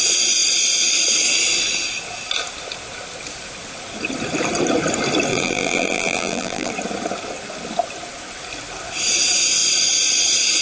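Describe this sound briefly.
Scuba diver breathing through a regulator underwater.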